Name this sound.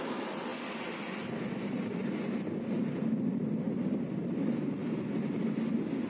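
rain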